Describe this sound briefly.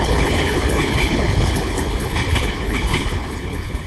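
Caltrain passenger train's bilevel coaches rushing past at speed.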